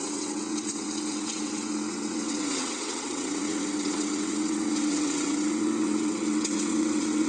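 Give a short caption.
Small engine of a walk-behind soil-scraping machine running steadily under load as its blade scrapes grass and topsoil off the ground.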